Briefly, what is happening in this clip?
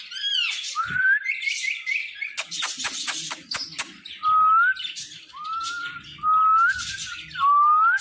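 Caged rose-ringed parakeets calling.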